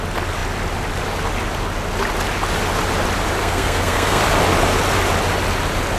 Wetlands, Tide
Zoom H6 +Rode NT4
連江縣, 福建省, Mainland - Taiwan Border, 14 October 2014